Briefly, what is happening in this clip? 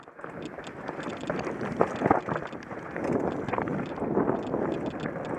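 Mountain bike ridden fast down rough dirt singletrack: wind rushing over the microphone, tyre noise and rapid clicks and rattles from the bike over the ground.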